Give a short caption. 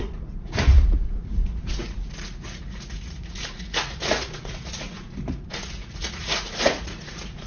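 Foil trading-card packs from a Panini Prizm box being handled and torn open by hand: irregular crinkling and tearing of the wrappers throughout.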